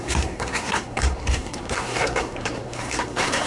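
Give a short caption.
Foil wrappers of 2018 Donruss Optic football hobby packs crinkling and tearing as packs are opened, with trading cards being shuffled and flicked through by hand in quick, irregular clicks and rustles.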